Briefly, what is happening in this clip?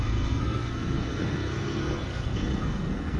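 Motorcycle riding in traffic, heard from the rider's helmet camera: steady engine and road noise.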